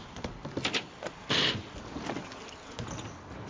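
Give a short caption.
BMX bikes riding skatepark ramps.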